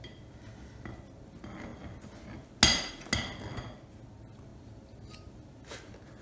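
Metal parts clanking as a generator rotor's cast cooling fan is handled: one sharp, ringing clank about two and a half seconds in, a lighter one about half a second later, and a few faint clinks around them.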